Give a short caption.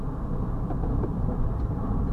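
Double-stack intermodal freight train rolling steadily past: a continuous low rumble of loaded container well cars on the rails, with a few faint clicks.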